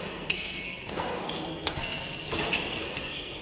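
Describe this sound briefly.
A badminton rally.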